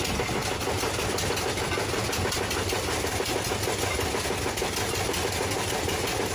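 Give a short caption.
An engine-driven machine running steadily with a fast, even pulse.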